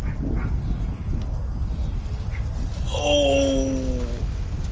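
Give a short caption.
A golf club striking the ball on a low punched chip shot.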